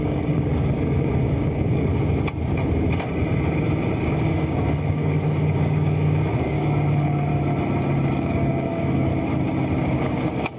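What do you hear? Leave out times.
Dirt-track race car's engine running hard, heard loud from inside the cockpit, at a fairly steady pitch.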